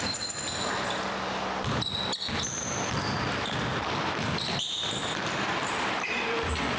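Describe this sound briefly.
Basketball bouncing on an indoor gym floor during play, with many short, high-pitched sneaker squeaks scattered throughout and a few sharp strikes.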